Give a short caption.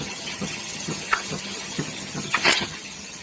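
Boondi sizzling steadily as it deep-fries in hot oil.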